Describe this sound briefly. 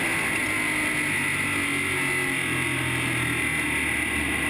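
Modified race car's V8 engine at speed, heard from inside the cockpit, loud and continuous. Its pitch climbs and drops several times as the driver gets on and off the throttle through the laps, over a steady hiss of wind and road noise.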